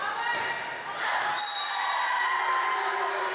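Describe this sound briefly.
A volleyball match in an echoing gym: a ball is struck and bounces on the hardwood floor amid the players' shouts and spectators' chatter.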